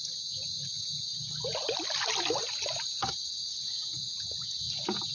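Steady high-pitched insect chorus. A short spell of splashing and handling about two seconds in, and two sharp knocks, one a little past the middle and one near the end, as the crab-trap pole is worked in the water.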